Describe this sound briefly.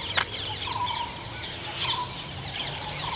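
Birds calling over a lake.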